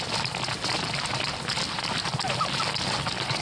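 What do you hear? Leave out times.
Wild turkeys feeding close by.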